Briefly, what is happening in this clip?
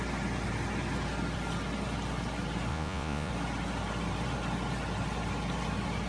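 Laser engraver running as it etches a glass beer mug turning in its rotary attachment.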